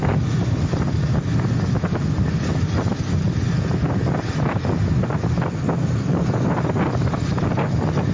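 Wind buffeting the action camera's microphone on a moving motorcycle, a steady rushing drone with the bike's engine running underneath.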